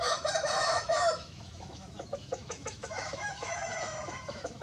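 Rooster crowing: a loud call about a second long just after the start, then a quieter, drawn-out call about three seconds in, with scattered short ticks between.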